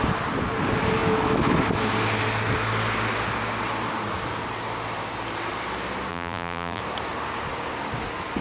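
Engine noise: a steady noise with a low hum that is loudest about one and a half seconds in and then slowly fades, as of something passing at a distance.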